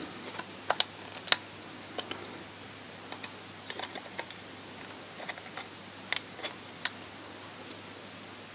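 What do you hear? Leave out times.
Side cutters snipping and crunching through the thin metal screw base of an LED filament lamp: scattered sharp clicks and small crunches.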